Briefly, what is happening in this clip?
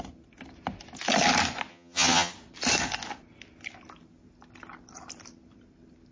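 Hand-mixing an iced latte.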